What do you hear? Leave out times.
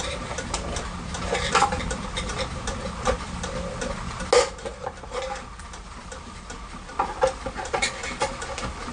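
Irregular sharp clicks and scrapes of a small screwdriver picking dirt out of a cuckoo clock's carved wooden case, over a clock ticking steadily.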